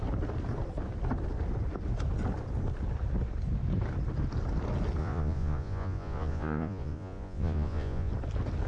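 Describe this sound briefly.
Wind rushing over the microphone as a mountain bike rides down a dirt singletrack, mixed with tyre noise over dirt and stones and short clatters from the bike over bumps.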